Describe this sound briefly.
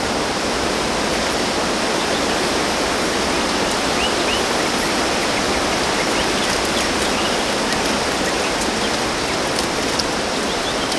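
Steady outdoor field ambience.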